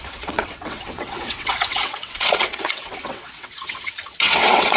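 Water sloshing and trickling as white plastic hydroponic net cups are washed by hand in a basin, with a light knock about halfway and a louder splash of water near the end as a cup is lifted and drained.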